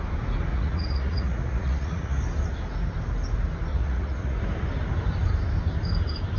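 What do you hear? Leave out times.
Outdoor garden ambience.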